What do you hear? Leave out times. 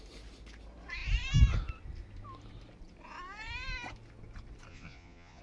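A hungry cat meowing to be fed.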